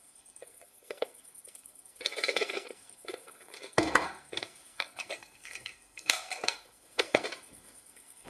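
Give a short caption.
Metal clicks and light clatter from a small box latch made of a 50-cent and a 20-cent euro coin being swung open and snapped shut, with knocks of the wooden box against a wooden table.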